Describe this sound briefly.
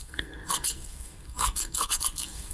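Hairdressing scissors snipping the ends of a lock of hair close to the microphone, trimming off damaged ends. The snips come in short clusters.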